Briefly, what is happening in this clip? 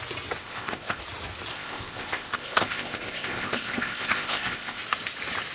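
Large fresh leaves rustling and crackling as they are handled and laid onto a leaf-thatched shelter roof: faint scattered ticks.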